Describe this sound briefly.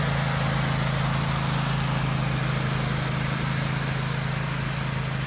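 Grillo Climber 9.18 all-wheel-drive ride-on mower running steadily under load while cutting long grass.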